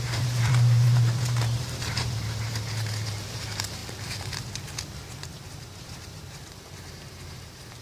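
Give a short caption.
A cat chewing and tearing a long grass-like leaf blade: crackly rustling and small crunching clicks.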